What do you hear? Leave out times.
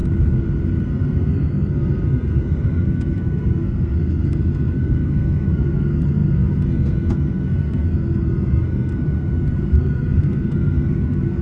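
Jet airliner cabin noise while the plane taxis: a steady engine rumble with a constant hum running through it.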